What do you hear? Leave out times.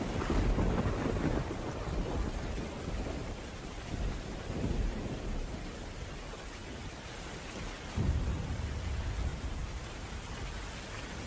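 Heavy rain pouring steadily, with thunder.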